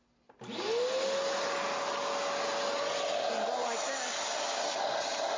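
Shop vacuum switched on about half a second in, its motor whining up to speed within a fraction of a second and then running steadily with a loud rush of suction.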